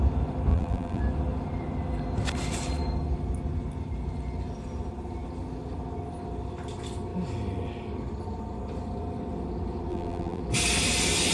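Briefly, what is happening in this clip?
Electric commuter train standing at the platform, its on-board equipment giving a steady hum with a few held tones.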